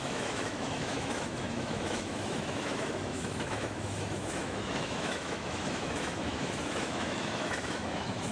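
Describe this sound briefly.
Double-stack intermodal freight cars rolling past at speed close by: a steady, loud rumble of steel wheels on the rails, with the clickety-clack of wheels over rail joints.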